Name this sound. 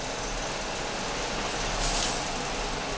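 background noise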